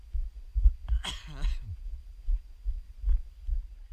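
Low, regular thuds of a runner's footfalls jolting a body-worn action camera, about two to three a second. About a second in, a short cry falls in pitch.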